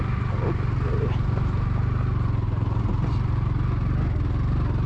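Yamaha MT motorcycle engine pulling steadily in a low gear up a steep, rocky climb with two riders aboard, its note holding even. The tyres are slipping a little on the loose stones.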